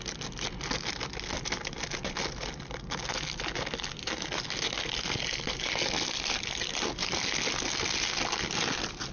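Crinkling and tearing of plastic packaging as a box of 180-point top loaders for trading cards is opened, with sharp clicks of hard plastic. The crackling grows louder and denser from about halfway in until near the end.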